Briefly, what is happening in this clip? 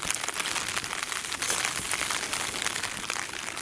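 Rain pattering steadily on the fabric of a small one-person tent, heard from inside, with the crinkle of plastic food packets being handled.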